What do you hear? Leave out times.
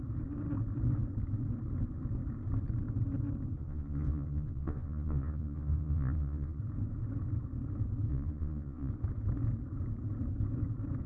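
Mountain bike rolling along a dirt forest trail: a steady low rumble of the tyres on the track and the bike shaking, with a few sharp rattles.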